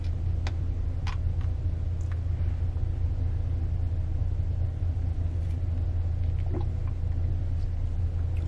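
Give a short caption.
Steady low drone of a ferry underway, its engines carried through the hull into a small cabin washroom. A few faint clicks and rustles come from a packaged disposable toothbrush being handled.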